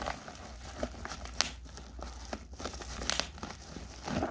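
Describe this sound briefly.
Crinkling and crackling of a bubble-lined padded mailer and its plastic-wrapped contents being handled and pulled apart, with sharp crackles scattered through an even rustle.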